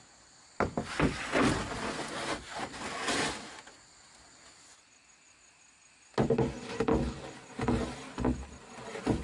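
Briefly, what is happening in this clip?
Bamboo being handled and worked.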